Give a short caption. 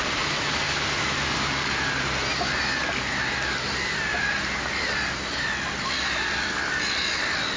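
Birds calling over open water.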